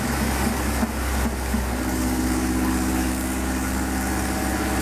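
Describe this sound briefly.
Supercharged 1600 cc air-cooled VW Beetle flat-four (AMR500 supercharger on a stock long block) running on a chassis dyno at steady engine speeds.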